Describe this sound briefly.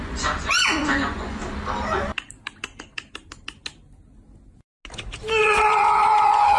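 Puppy yipping.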